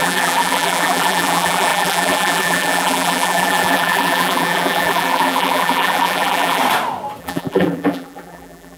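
A small electric motor and fan running steadily for about seven seconds, with a short rising whine as it spins up at the start, then switching off.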